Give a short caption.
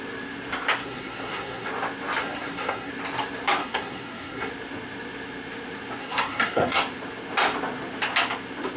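Scattered sharp plastic clacks and knocks from a baby batting and banging the toys on a baby walker's tray, over a steady low hum. They are loosely spaced.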